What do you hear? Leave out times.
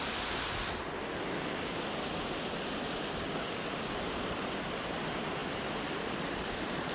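Water rushing steadily over a concrete spillway edge into a creek pool, with a low wind rumble on the microphone.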